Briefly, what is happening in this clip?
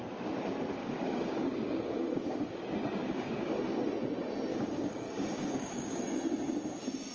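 SBB EW IV passenger coaches rolling close past a platform.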